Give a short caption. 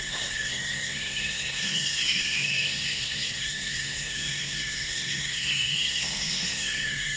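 Forest insects droning in steady high-pitched tones.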